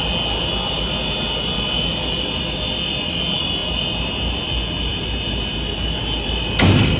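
Machinery of a PP plastic-coated plywood production line running steadily: a constant hum with a steady high whine over it. One sudden thump sounds about six and a half seconds in.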